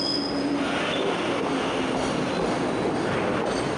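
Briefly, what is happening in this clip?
A long freight train's container wagons rolling past as it brakes into the station.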